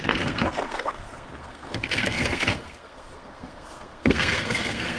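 Oars pulling through the river current as a raft is rowed, with water splashing and rushing along the boat; two louder splashing strokes come about two seconds in and just after four seconds.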